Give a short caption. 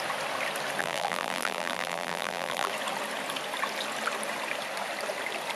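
Small forest stream flowing steadily.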